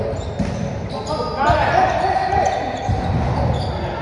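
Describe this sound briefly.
Volleyball being played in an echoing gym: sharp, scattered smacks of the ball being hit, with players calling and shouting.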